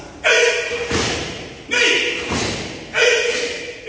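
Karate kata on foam mats: three short, forceful vocal shouts about every second and a half, with dull thuds of feet hitting the mat in between, ringing in a large hall.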